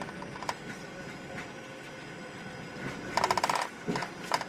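Cabin noise of a Fokker 70 taxiing on the ground: a steady rumble from the engines and tyres, with scattered clicks and rattles of the cabin fittings and a short burst of rapid rattling about three and a half seconds in.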